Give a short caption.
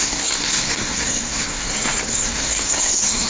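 Fish grilling over charcoal: a faint sizzle with scattered small crackles and pops, and thin high chirps over it.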